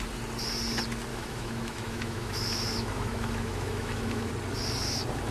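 Western burrowing owl chick giving short raspy begging calls, one about every two seconds, over a steady low drone.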